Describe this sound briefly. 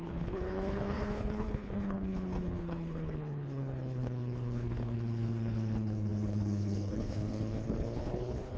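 Sport motorcycle engine at speed on track, its pitch climbing under throttle and sinking as it slows, with sudden jumps at gear changes, over wind buffeting on the microphone.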